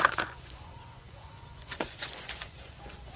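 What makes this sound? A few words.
plastic bag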